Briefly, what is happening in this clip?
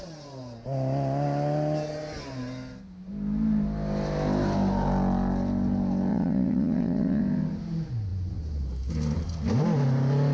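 Rally car engine driven hard at full throttle, its pitch climbing through each gear and dropping sharply at the gear changes and lifts, heard from inside the cockpit.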